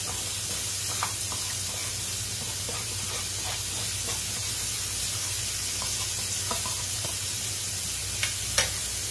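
Floured cube steaks frying in a skillet, a steady sizzle of hot oil. Over it come faint scattered ticks as leftover corn is tipped from a container onto a plate, with one sharper tap about eight and a half seconds in.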